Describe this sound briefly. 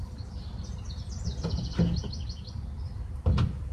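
Wooden knocks of a 2x4 board being handled and set down, three in all.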